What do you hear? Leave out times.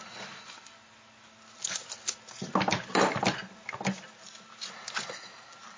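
Hands working the wiring and rubber terminal boots on a winch motor: scattered clicks, taps and rustling of cables and plastic.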